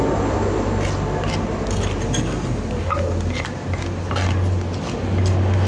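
An orange plastic spatula scraping ground spice paste out of a black stone mortar and onto a metal slotted spatula, giving scattered scrapes and light clicks. A low steady hum runs underneath.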